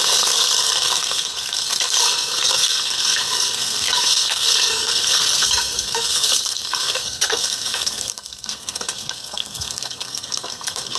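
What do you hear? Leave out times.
Sliced sausage frying in hot oil in a clay pot, with a steady sizzle that is loudest just as the slices go in. A spoon scrapes and clicks as it stirs them.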